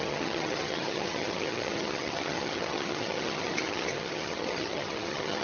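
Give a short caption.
Steady rush of stream water pouring into and swirling in a stone trough, with a few light clicks.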